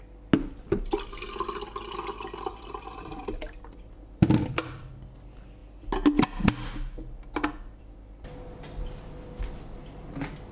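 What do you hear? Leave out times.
Coffee being made by hand with an electric kettle and a glass French press.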